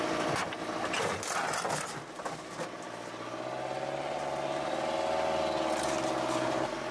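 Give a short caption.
Off-road vehicle's engine running hard as it climbs a muddy track.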